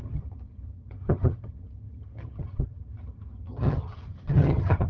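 Knocks and clatter of equipment being handled by hand: a sharp knock about a second in, a few lighter taps, then a louder run of thumps and rattling near the end.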